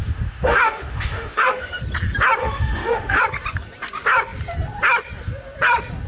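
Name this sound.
dog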